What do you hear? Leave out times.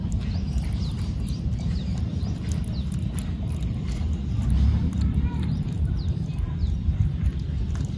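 Baby otter chewing and smacking on pieces of raw catfish, a rapid run of small wet clicks and crunches, over a low steady rumble.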